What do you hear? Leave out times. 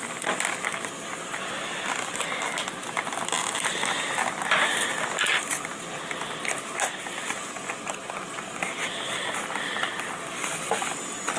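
Cardboard toy box being pried open and torn by hand: irregular sharp crackles and crinkling of cardboard and paper.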